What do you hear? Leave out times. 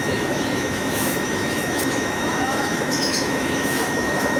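Steady hiss of aquarium aeration: air pumps running and air bubbling up through goldfish tanks, with a thin steady high whine running through it.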